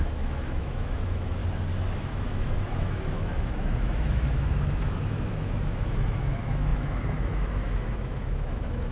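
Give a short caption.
Road traffic on a city avenue: a steady low rumble of passing cars.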